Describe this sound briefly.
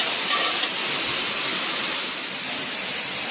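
Steady rushing of running water.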